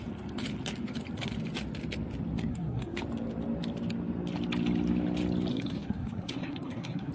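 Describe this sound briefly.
A mesh keep net holding giant freshwater prawns is handled at the water's edge: water splashing and dripping, with scattered sharp clicks.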